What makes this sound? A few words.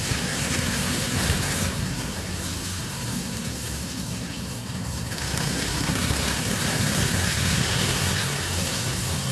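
go-kart engine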